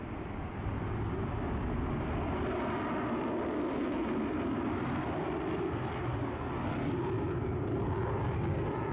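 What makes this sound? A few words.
jet engine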